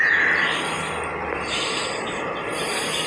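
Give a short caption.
Outdoor ambience.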